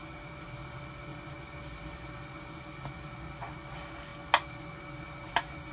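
Steady mechanical kitchen hum over a pot of soup simmering on a gas stove, with two light clicks about four and five seconds in as white miso is added from its tub.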